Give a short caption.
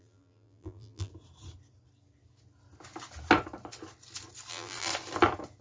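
Plastic cling film crinkling and rustling as it is pulled off a bowl of sourdough starter, after a few light knocks on the kitchen counter.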